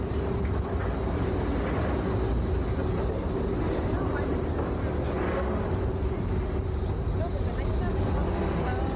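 Steady low drone of an NYC Ferry catamaran's engines running at the landing, a constant hum held over a deep rumble.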